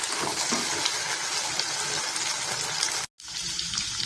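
Chicken pieces sizzling in butter in a non-stick kadai, with a spatula scraping and stirring through them. The chicken is cooked through and frying down. The sizzle cuts out for a moment about three seconds in, then carries on.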